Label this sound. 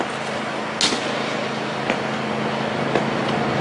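catcher's mitt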